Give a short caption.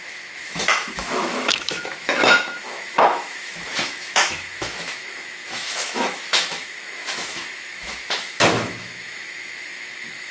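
Wooden spoon knocking and scraping against a metal saucepan while butter is stirred as it melts, over a steady faint hiss.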